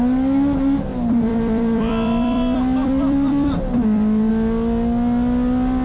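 Honda K24 four-cylinder with individual throttle bodies under hard acceleration, heard from inside the cabin. The engine note climbs steadily, drops sharply at an upshift about half a second in and again about three and a half seconds in, then climbs again after each shift.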